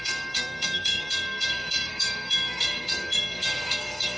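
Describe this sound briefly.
Railroad grade-crossing warning bell ringing in rapid, even strikes.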